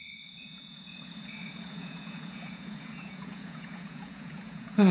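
Forest ambience of running water, with a steady high-pitched trill and scattered chirping calls over it. About five seconds in, a loud sound with a falling pitch sweeps down.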